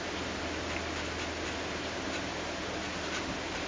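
A pen writing on paper: short, faint scratching strokes, several in quick succession.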